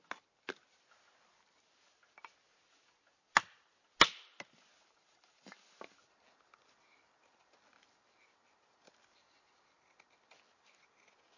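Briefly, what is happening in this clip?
Hatchet chopping small pieces of wood on a chopping block.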